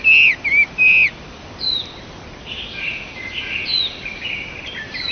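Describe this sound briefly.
Small songbirds chirping and whistling, short notes scattered throughout.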